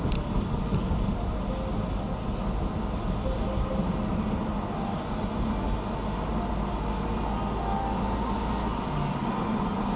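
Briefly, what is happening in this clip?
Steady road and engine noise heard inside a car's cabin while cruising at highway speed.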